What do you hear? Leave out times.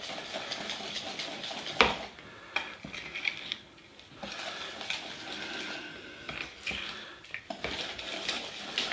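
Wire whisk stirring a thick batter of ground hazelnuts, eggs and sugar in a glass bowl, its wires scraping and clinking against the glass, with a couple of short pauses.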